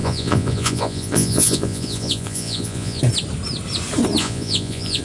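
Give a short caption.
Small bird chirping over and over.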